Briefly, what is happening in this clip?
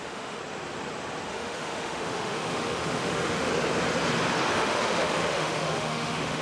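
Road traffic passing.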